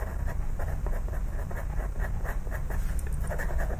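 Pastel pencil scratching on textured pastel paper in quick, short shading strokes, over a low steady hum.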